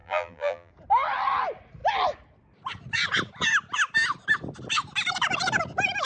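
A man's voice sped up by fast-forwarding, high-pitched and squeaky: short separate calls at first, then rapid, continuous chatter from about three seconds in.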